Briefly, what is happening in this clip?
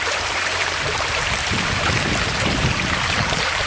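Steady rushing hiss of flowing creek water, with a few low rumbles now and then.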